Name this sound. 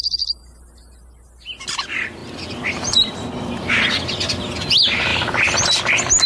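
bird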